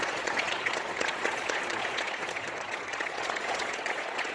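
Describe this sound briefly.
An audience applauding, a dense steady clapping that holds at an even level throughout.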